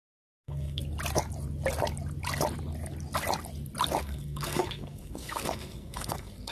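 A tiger lapping water from a metal bowl: its tongue splashes into the water in a steady rhythm of about one and a half laps a second. The sound starts abruptly about half a second in.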